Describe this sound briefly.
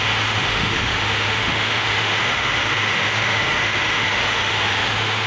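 Peugeot 205 Mi16's 16-valve four-cylinder engine idling steadily on a rolling road.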